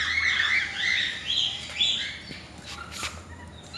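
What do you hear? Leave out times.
Cockatiels calling.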